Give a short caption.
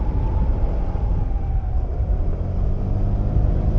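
Honda Click 125 scooter's single-cylinder four-stroke engine running under way.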